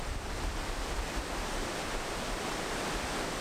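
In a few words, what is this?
river rapids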